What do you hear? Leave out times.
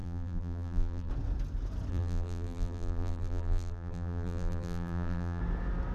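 Mazda Miata's four-cylinder engine revving up and easing off through an autocross course, its pitch climbing and falling with each straight and turn, over a steady low rumble of road and wind noise, heard from inside the cabin.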